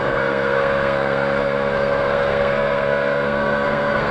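Single-cylinder four-stroke engine of a 125 cc pitbike running hard at high revs, with the pitch creeping slightly upward. It has an open, unsilenced exhaust: the header runs straight from the cylinder head into a small end can with no baffling, so it is very loud.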